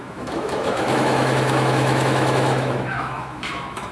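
Electric sewing machine stitching through quilt layers in one run of about two and a half seconds: it starts up, runs at a steady speed with its motor hum, then stops. A few light clicks follow near the end.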